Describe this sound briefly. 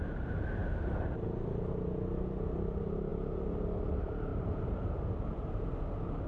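KTM Duke 390's single-cylinder engine running under way with a steady low rumble from the ride.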